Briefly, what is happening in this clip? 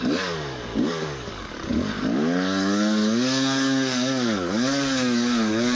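Husqvarna TE300 two-stroke dirt bike engine revving up and down over and over as the throttle is worked.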